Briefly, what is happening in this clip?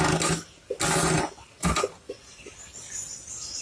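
Marker pen writing on a whiteboard.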